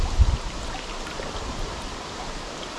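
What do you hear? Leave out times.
Steady rush of a fast-flowing river current.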